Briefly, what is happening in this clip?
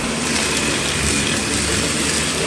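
A Dyson Ball Animal upright vacuum cleaner running steadily with a faint high whine, sucking dirt and wood chips up off a carpet.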